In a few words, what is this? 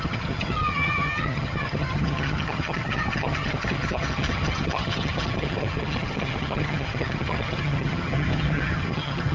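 horse hooves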